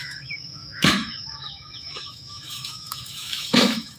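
A steady high-pitched insect trill continues throughout. Two sharp knocks, about a second and a half and three and a half seconds in, are the loudest sounds, with faint handling noise as the saplings are moved.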